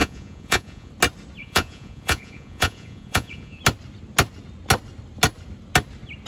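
A hammer driving a 5/8-inch steel rebar stake into the ground: about fourteen sharp metal-on-metal strikes at an even pace of about two a second, stopping shortly before the end.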